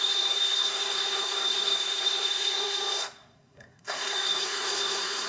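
Skil power drill spinning up and running at a steady whine for about three seconds, stopping, then starting again about three and a half seconds in, as a very small bit pre-drills a pilot hole into a wooden cabinet face frame.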